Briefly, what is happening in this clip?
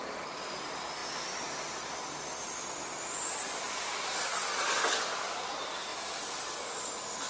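Electric motor whine of an RC touring car with a 13.5T brushless motor running laps, several high whines rising and falling in pitch as it speeds up and slows down.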